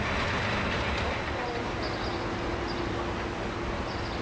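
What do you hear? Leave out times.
A train running on the rails.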